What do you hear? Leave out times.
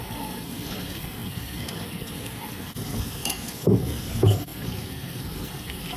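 Kitchen tap running steadily into a stainless steel sink during dishwashing.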